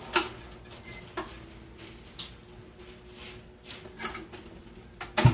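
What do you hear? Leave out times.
AMI F120 jukebox record-changer mechanism clicking and clunking as it selects a 45 from the record stack and lifts it onto the turntable.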